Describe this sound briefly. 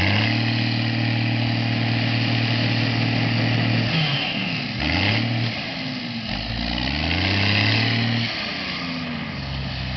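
Coe self-propelled nut tree shaker working through an orchard.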